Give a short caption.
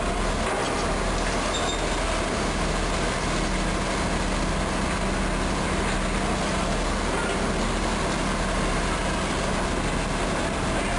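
Hitachi Zaxis 250 LCN excavator's diesel engine running steadily as the machine works.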